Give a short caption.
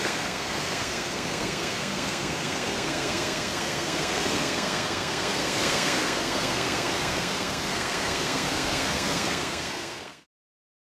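Steady rushing hiss of background noise in a ship's cabin, with no distinct events.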